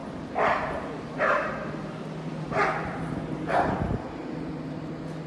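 A dog barking four short barks about a second apart, over a steady low hum.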